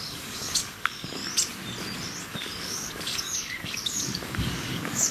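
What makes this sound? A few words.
songbird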